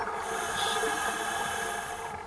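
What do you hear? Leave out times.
A scuba diver breathing through a regulator, heard through the underwater camera housing: stretches of hissing inhalation alternate with bubbly, rumbling exhalation.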